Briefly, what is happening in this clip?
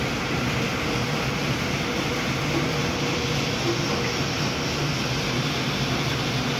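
Belt-driven pulverizer flour mill (atta chakki) running together with its flat belts and line-shaft pulleys: a loud, dense, steady mechanical noise.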